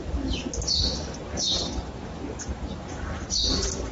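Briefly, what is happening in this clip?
Eurasian tree sparrows giving short high chirps, with sharp clicks of a beak pecking at a plastic feeding dish.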